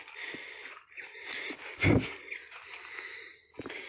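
Crinkling of a plastic bag and rustling coffee leaves, with one sharp snip of pruning shears about one and a half seconds in, the loudest sound, and a short breathy puff just after.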